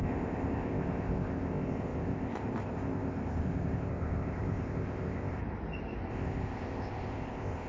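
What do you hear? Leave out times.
Outdoor ambience.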